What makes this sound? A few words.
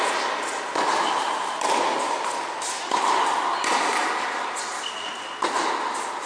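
tennis racket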